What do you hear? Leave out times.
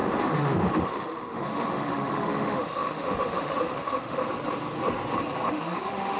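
Blendtec blender blending frozen fruit and carrots into a smoothie.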